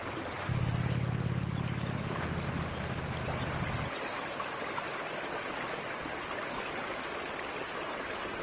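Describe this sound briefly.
Shallow mountain stream running over flat rock slabs, a steady rushing and trickling.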